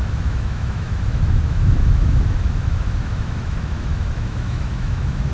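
Wind buffeting the microphone: a steady, fluttering low rumble that swells a little about one and a half seconds in.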